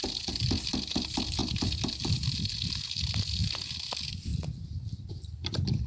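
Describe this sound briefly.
Water gushing from a storage tank's outlet pipe and splashing onto the ground.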